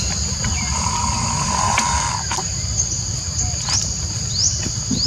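Steady high-pitched insect chorus, two continuous shrill bands, with short rising chirps now and then and a single sharp click about two seconds in.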